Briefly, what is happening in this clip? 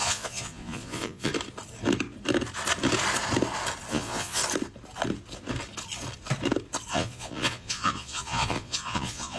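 Close-up crunching and chewing of mouthfuls of shaved ice: a dense, irregular run of crisp crackles and snaps, with thicker stretches of crunch now and then.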